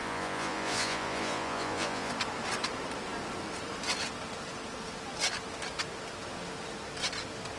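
Steady background noise of a busy street, with about nine short, sharp clicks and clinks at irregular intervals.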